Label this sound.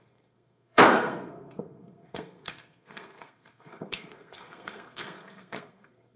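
handgun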